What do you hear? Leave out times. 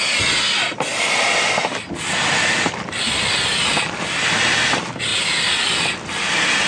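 Double-action hand air pump being worked in steady strokes to inflate a float tube's main bladder: a rhythmic hiss of air and rubbing of the piston.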